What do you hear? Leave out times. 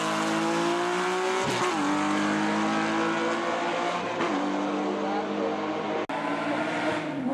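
Several racing cars at full throttle, one after another, including a classic Porsche 911 and a Porsche Cayman. Each engine rises in pitch as it revs up and drops at each upshift.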